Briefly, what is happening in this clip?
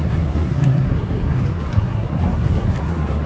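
Boat motor running steadily at an even, low pitch.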